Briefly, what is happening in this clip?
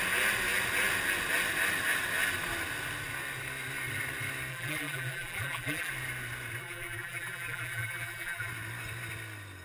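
Ski-Doo Rev 800 snowmobile's two-stroke twin engine running hard as the sled skims across open water.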